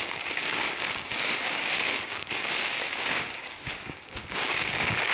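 A plastic courier mailer bag rustling and crinkling as it is handled and a jacket in its plastic wrap is pulled out of it. The crinkling is louder near the end.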